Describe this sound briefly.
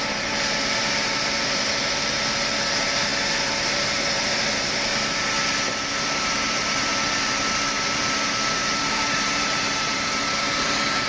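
Circular-blade log sawmill running steadily.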